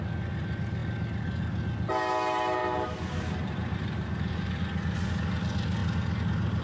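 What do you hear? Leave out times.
Diesel freight locomotive sounding its multi-chime air horn as it nears a grade crossing.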